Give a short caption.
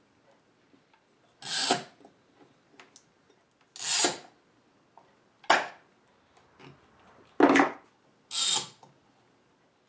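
F-style bar clamps being set one after another on a wooden clamping board.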